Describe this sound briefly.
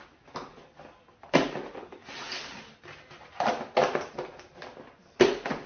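Plastic meal-prep containers being lidded and stacked: a few sharp plastic clacks and knocks with faint rustling between.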